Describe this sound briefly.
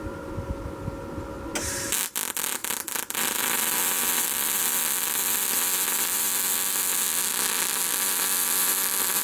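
MIG (wire-feed) welder arc on a steel frame: a few stuttering pops as the arc strikes.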